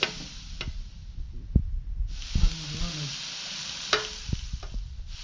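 Thin slices of raw beef sizzling on a hot ridged grill pan as they are laid down, a steady frying hiss. Sharp clicks of metal tongs come near the start and again about four seconds in.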